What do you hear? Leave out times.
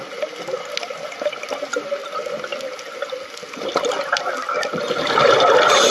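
Scuba diver breathing through a regulator underwater.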